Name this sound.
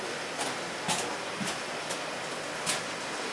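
metal trays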